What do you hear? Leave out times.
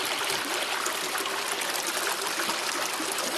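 Steady rushing, trickling water against the hull of a moving canoe.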